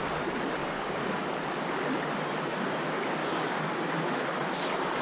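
Steady rushing of a shallow stream's current flowing over riffles around a wading angler.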